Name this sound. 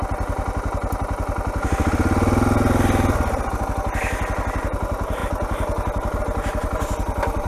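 motorcycle engine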